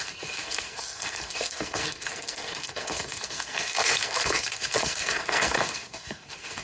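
Bubble wrap and cardboard packaging crinkling and rustling as a parcel is unpacked, in irregular crackles, the loudest a little past three and a half seconds in.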